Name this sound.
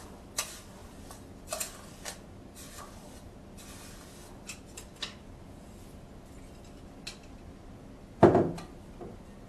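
sugar pouring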